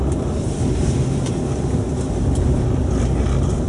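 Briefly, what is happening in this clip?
Low, steady rumble of a 2000 Toyota Avalon driving slowly around a lot, heard from inside the cabin.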